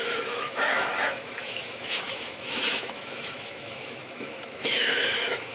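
A woman's quiet breathing through the nose: a few short, soft exhales, with a longer breathy one near the end.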